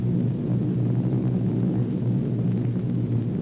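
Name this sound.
aircraft engine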